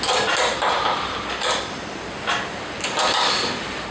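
Small spanner tightening the end locking bolts that clamp a blade in the cutter block of an Elektra Beckum HC260 planer: a few light, irregular clicks as the spanner is worked and refitted on the bolt heads.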